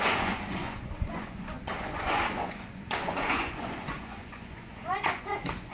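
Inline skate wheels rolling and rasping over rough concrete, in three glides of about a second each.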